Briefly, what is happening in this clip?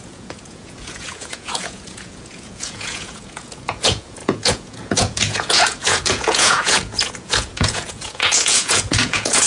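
Glossy slime being pressed, poked and kneaded by hand, giving irregular wet pops, clicks and crackles.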